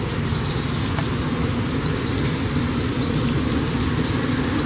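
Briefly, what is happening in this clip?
Outdoor rural ambience.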